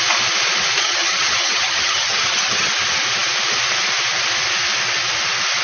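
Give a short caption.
Chicken and vegetable kebabs sizzling in a hot ridged grill pan, an even frying hiss, with a few faint clicks as the skewers are turned with tongs.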